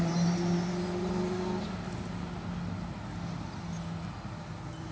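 A motor engine's steady drone, fading away over about four seconds.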